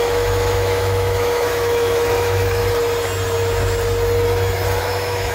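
Small battery-powered handheld fan running near the face: a steady whir with one constant hum over an even airy hiss.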